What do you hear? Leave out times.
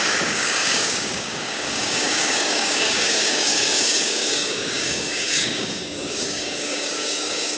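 Turbine engine of a radio-controlled scale CH-53 helicopter running with a steady high whine over a dense rushing noise, swelling and easing in loudness as the helicopter makes low passes.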